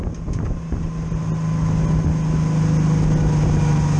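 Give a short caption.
Boat engine running steadily under way, with wind and rushing water.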